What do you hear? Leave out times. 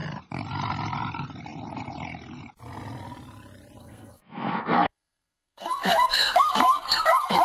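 A husky gives a few short whining calls.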